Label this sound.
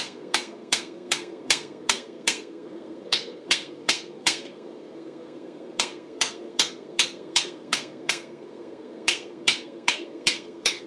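hammer on anvil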